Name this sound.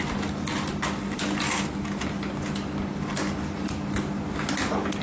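room tone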